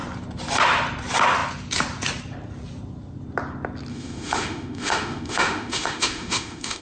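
Stein Diamond knife slicing a wedge of raw cabbage into shreds on a plastic cutting board: about fourteen crisp chops at an uneven pace, stopping shortly before the end.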